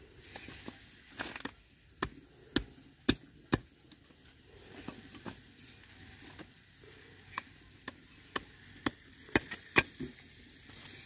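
A run of sharp knocks, about two a second, with a pause of a few seconds midway before they start again.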